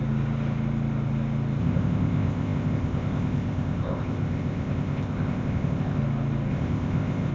berlin, friedelstraße: baustelle - the city, the country & me: emergency repair of a power line
saturday night emergency repair of a power line
the city, the country & me: july 7, 2012
Berlin, Germany, 7 July 2012